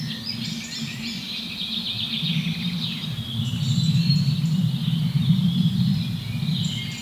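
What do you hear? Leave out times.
Many birds calling and singing at once, a dense, continuous chatter of overlapping calls, over a low steady rumble.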